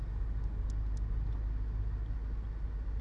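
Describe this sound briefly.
Citroën BX 14 RE's 1.4-litre four-cylinder petrol engine and tyres on a wet road, heard from inside the cabin while driving: a steady low rumble with scattered faint ticks.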